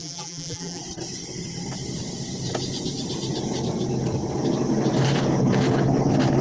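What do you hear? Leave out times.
Kitchen knife chopping tomatoes on a cutting board.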